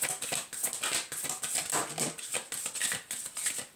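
A deck of oracle cards being shuffled in the hands: a rapid, irregular run of light clicks and slaps as the cards slide over one another.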